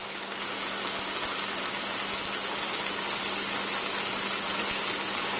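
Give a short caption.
Hush puppies deep-frying in a pot of hot oil: a steady crackling sizzle, with a few light clicks.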